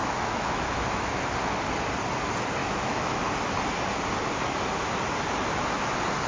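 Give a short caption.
Steady city traffic noise: an even rushing hiss with no single vehicle standing out, growing slightly louder over the stretch.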